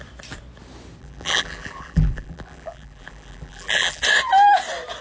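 A young woman laughing so hard she can barely make a sound: a sharp gasping breath, a dull low thump, then wheezing gasps that break into high, squeaky laughter near the end.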